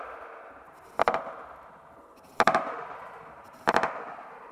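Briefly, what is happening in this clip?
Large kitchen knife chopping through a cucumber onto a bamboo cutting board.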